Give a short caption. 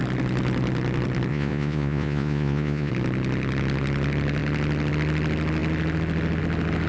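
Propeller aircraft's piston engine running loud and steady.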